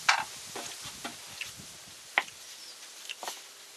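Irregular light taps and soft clicks of hands handling raw pork belly slices in a bowl, about six short sounds, the loudest about a third of a second in and again just before halfway.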